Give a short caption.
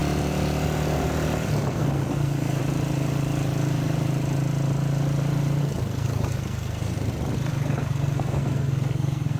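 Motorcycle engine running steadily as the bike is ridden.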